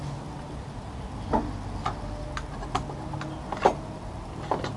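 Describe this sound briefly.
Scattered light clicks and taps, about a dozen at irregular intervals, from hand work on the motorcycle's front fork and brake caliper area.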